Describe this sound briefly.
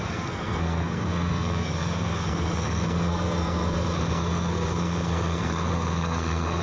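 Kubota M6040SU tractor's diesel engine running steadily under load while its rear rotary tiller churns through dry soil.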